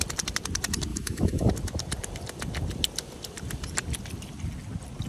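Mute swan dabbling its bill in shallow water while feeding: a rapid, steady run of wet clicks and small splashes, several a second. A low rumble of wind on the microphone runs underneath.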